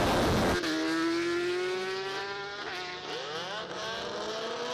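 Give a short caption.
2009 MotoGP 800cc four-stroke race bikes accelerating past trackside, the engine note climbing and dropping back again and again as each bike shifts up through the gears.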